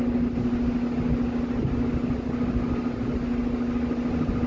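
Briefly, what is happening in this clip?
A machine running with a steady hum: one constant low tone over a rumble, unchanging throughout.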